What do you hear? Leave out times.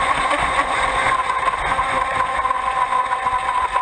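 Miss Geico RC racing catamaran's motor running at speed, heard from on board, with a steady high-pitched whine over rushing water and spray.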